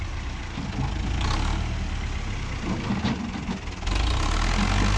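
Renault 651 tractor's diesel engine running while its front-loader bucket works at a big boulder; about four seconds in the engine gets louder and heavier as it takes on more load.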